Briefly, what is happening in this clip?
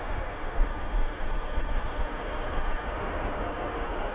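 A Boeing 777-300ER's GE90-115B jet engines during landing.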